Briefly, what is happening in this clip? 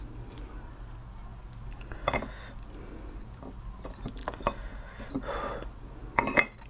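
Hard whelk shells clicking and knocking against each other and the plate as the meat is pried out of a shell with a chopstick.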